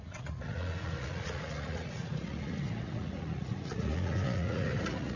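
A motor vehicle engine passing close by in street traffic, loudest about four seconds in.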